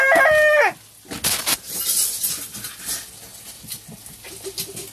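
A child's long, high-pitched held vocal cry, steady in pitch, that drops away and stops about half a second in. After it comes a short rustle, then a few faint knocks and taps.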